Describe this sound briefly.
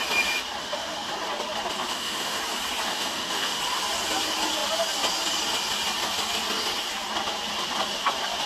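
Large sawmill band saw running and cutting through timber as the wood is pushed through the blade: a steady high hiss with a few brief knocks.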